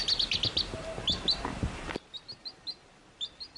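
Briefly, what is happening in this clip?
Baby chick peeping: short, high, falling peeps in quick runs of several at a time, with short pauses between runs.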